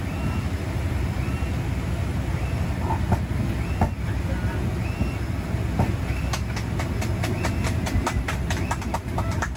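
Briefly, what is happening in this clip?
The Twin Otter's twin Pratt & Whitney PT6A turboprop engines and propellers, heard from just behind the cockpit, droning with a pulsing beat on final approach.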